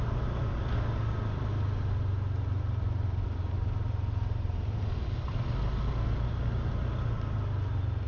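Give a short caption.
Scooter engine running while riding, its pitch rising and falling with speed over a steady low rumble.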